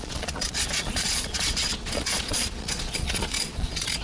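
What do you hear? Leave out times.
Hand tools and small metal engine parts clinking and rattling in several bursts.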